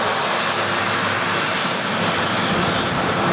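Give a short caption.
Jet airliner engines running on landing: a steady rushing noise with thin, high whining tones over it.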